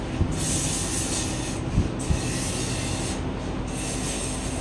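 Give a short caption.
A person blowing hard into a small object held at the lips.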